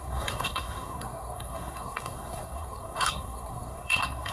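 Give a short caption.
A rifle being handled: a string of short, sharp metallic clicks and clacks.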